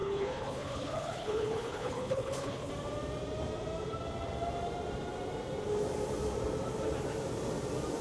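Tobu 100 series Spacia's Hitachi GTO-VVVF inverter and traction motors whining as the train accelerates away: a steady tone that steps up about half a second in, then several tones rising slowly in pitch as it gathers speed.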